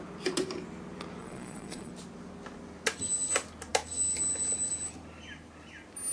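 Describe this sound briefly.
Small lathe running on a variable frequency drive.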